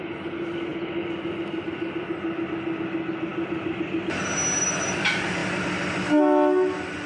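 Narrow-gauge ZDM diesel locomotive running with a steady hum as it couples onto the toy-train coaches, then giving one short horn blast about a second before the end.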